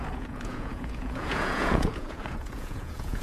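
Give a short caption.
Propain Spindrift enduro mountain bike riding down a dirt forest trail: tyres rolling over dirt and roots, the bike rattling and clicking, under a steady rumble of wind on the microphone.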